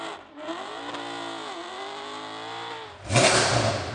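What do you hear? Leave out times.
Mercedes-Benz C63 AMG's 6.2-litre V8 breathing through an IPE valved exhaust, idling.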